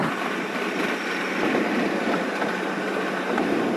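Subway train running, heard from inside the passenger car: a steady rumble and hiss with a constant low hum.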